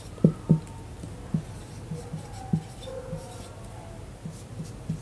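Handwriting: faint strokes with a dozen or so soft, irregular taps as the writing tip meets the surface.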